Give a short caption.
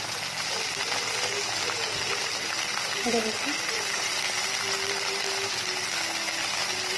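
Shredded cabbage, onion and beans frying in hot oil in a metal kadai: a steady sizzle with light crackles.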